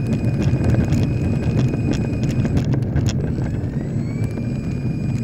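Electric RC model aircraft rolling along a rough asphalt runway: a rumble with many small clicks from the wheels on the surface. Over it runs a thin, high electric-motor whine that drops out about halfway through and glides back up to pitch about a second later as the throttle is eased up again.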